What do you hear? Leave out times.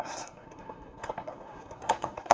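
Plastic packaging being handled: a thin plastic tray and a clear plastic bag crinkling.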